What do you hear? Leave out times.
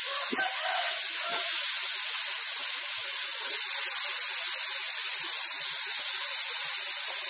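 Cauliflower and minced pork sizzling in a hot metal wok, a steady loud hiss.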